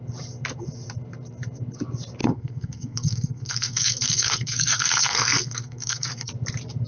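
Foil hockey card pack being torn open and crinkled by hand, loudest a few seconds in, with lighter rustling of the wrapper and cards before and after.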